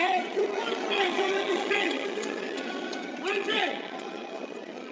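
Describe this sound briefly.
Men's voices shouting and calling out over one another, with crowd noise beneath.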